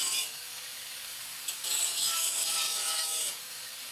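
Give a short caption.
Angle grinder cutting through the steel of a riding-mower deck: a loud, high hiss of the disc on the metal over the motor's whine.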